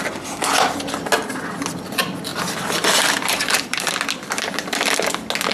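A small clear plastic parts bag crinkling as it is handled, among scattered sharp clicks and taps from a small cardboard box being opened; the loudest tap comes a little over half a second in, and the crinkling is densest in the second half.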